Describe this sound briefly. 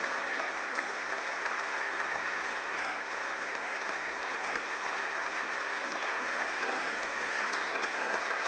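Audience applauding, dense and even, without a break.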